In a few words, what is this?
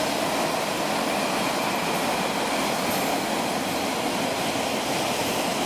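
freight train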